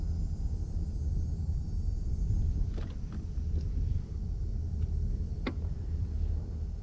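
A steady low rumble, with two faint clicks a few seconds apart as a bass is handled in a landing net.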